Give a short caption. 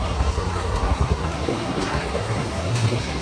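Street ambience: a steady low rumble with indistinct voices in the background.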